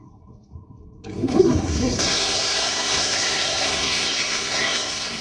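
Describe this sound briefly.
American Standard Afwall commercial toilet flushed by its manual flushometer valve.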